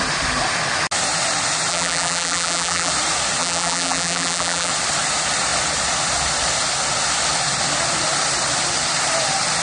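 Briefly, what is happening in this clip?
Water jetting high into the air from a burst pipe in the road, a steady, unbroken rush of spray falling back onto the wet tarmac.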